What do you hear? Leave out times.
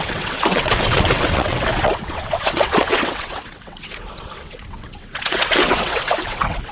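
Water splashing beside a kayak as a hooked kawakawa is fought near the surface, with wind rushing on the microphone.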